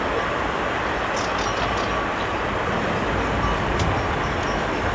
Patmos, Liginou, Griechenland - Vor dem Haus
Ich stehe im Windschatten, vor dem Haus.